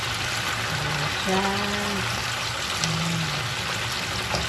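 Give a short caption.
Battered chicken pieces deep-frying in a pan of hot oil: a steady, even bubbling sizzle.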